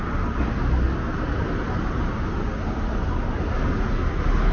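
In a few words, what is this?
traffic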